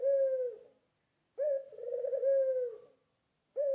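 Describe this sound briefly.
Male collared doves (puter) cooing.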